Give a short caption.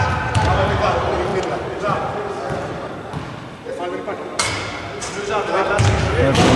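Basketball being bounced on a hardwood court in a large, echoing hall, with players' voices calling out and squeaks and knocks of play.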